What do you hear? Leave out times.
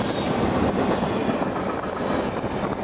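Union Pacific double-stack container train's loaded well cars rolling past at speed: a steady rumble and clatter of steel wheels on the rails, with thin high wheel squeals now and then.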